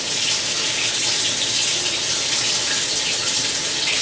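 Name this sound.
faucet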